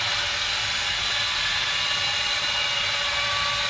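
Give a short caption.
Engine and propeller of a motoring sailboat heard underwater through a hydrophone: a steady whine of several held tones over a hiss, slowly fading.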